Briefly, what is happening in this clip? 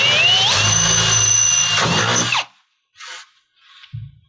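Cordless drill boring holes through the acrylic deck of a bathtub.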